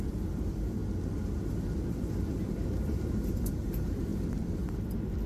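Cabin noise in a Boeing 737-800 rolling out on the runway just after touchdown with its spoilers up: a steady low rumble from the engines and the landing gear running over the pavement.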